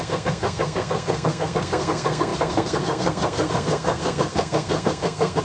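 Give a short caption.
Small steam tank locomotive working hard up the line toward the listener: a steady run of regular exhaust beats that grows steadily louder as it draws near.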